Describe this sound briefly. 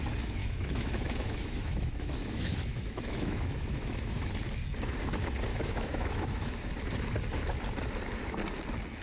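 Wind rushing over the handlebar camera's microphone as a mountain bike rolls quickly down a wet dirt trail, mixed with tyre rumble and rattles from bumps.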